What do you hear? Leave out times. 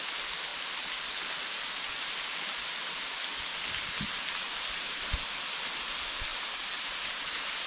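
Waterfall spilling down a rock face: a steady hiss of falling and splashing water.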